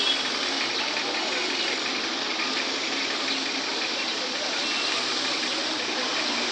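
Steady street noise: a vehicle engine running under a continuous even hiss, with no distinct events.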